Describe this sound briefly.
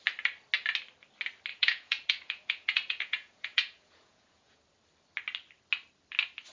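Hand massage tapping on the arm.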